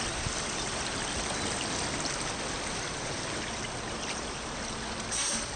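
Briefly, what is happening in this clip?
Shallow seawater washing and trickling steadily around rocks.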